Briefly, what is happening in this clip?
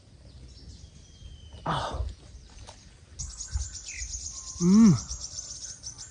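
Outdoor ambience with birds chirping and trilling in quick high runs, and several short knocks scattered through it.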